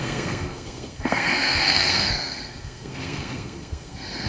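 A woman's quiet, audible breathing: one long airy breath about a second in, lasting about a second and a half, and another starting near the end.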